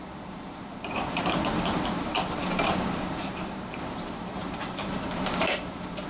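Irregular small clicks and taps of a plastic propeller and spinner being handled and fitted onto a model airplane's nose, with one sharper click about five and a half seconds in.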